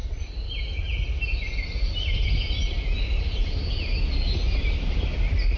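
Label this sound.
birds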